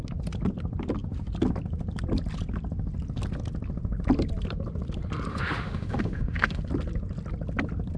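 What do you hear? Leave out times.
Water lapping and slapping against a plastic sit-on-top kayak hull, with wind rumbling on the microphone and many small clicks and knocks from gear and fish being handled on the deck.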